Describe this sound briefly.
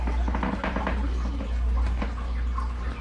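Water sloshing and dripping in a reptile's water dish as a ball python holds mice under the water to drown them.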